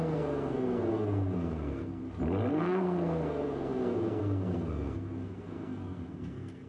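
Gen 3 Ford Raptor's 3.5-litre twin-turbo EcoBoost V6 free-revved twice through its active-valve exhaust in Baja mode, heard at the tailpipe. The first rev falls back from its peak at the start; the second climbs sharply about two seconds in and sinks slowly back to a steady idle.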